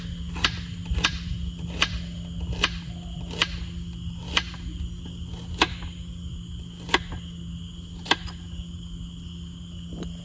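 Sharp knocks at uneven intervals, about one or two a second, over a steady high drone of crickets.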